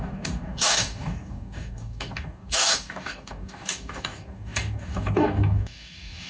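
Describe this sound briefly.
DeoxIT contact cleaner sprayed from an aerosol can in short bursts into the amplifier's potentiometers and contacts to clean them.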